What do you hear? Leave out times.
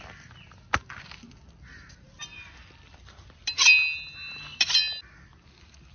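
Metal scraped along a knife blade in two strokes, each leaving a short high metallic ring, as the knife is sharpened against another edge.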